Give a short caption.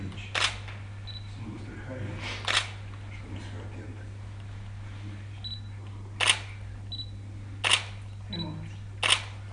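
Press photographers' camera shutters clicking.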